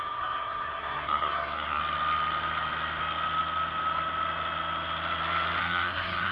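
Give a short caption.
Vintage John Deere tractor engine running steadily at road speed, with a steady whine whose pitch drifts up and down slightly.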